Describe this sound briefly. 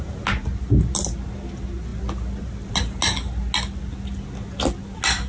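Eating sounds: about ten short, sharp clicks at uneven intervals.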